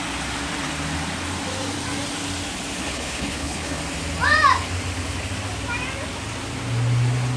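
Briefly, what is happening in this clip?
Small garden water feature splashing steadily as water pours off a stone ledge onto pebbles.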